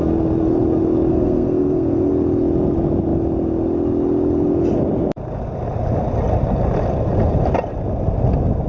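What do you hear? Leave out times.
Honda CG Titan 125's single-cylinder four-stroke engine running steadily while riding on a dirt road.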